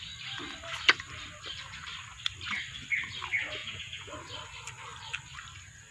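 Soft mouth sounds of eating ripe duhat (Java plum): sucking, lip smacks and small clicks. A few faint bird chirps come in about halfway through.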